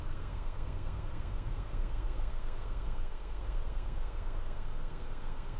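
Off-road 4x4 driving slowly along a rough dirt trail: a steady low rumble of engine and tyres.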